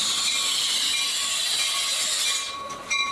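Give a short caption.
Metra double-deck commuter train arriving at a station platform.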